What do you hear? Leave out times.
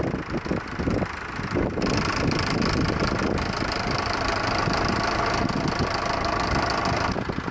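Vintage farm tractor engines running as they pull ploughs, one working close by, with irregular low thumps throughout.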